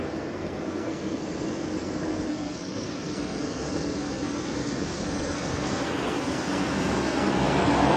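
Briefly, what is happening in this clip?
Griffon 12000TD hovercraft 'Solent Flyer' running on its lift fans and twin ducted propellers: a steady low drone with a hiss of spray.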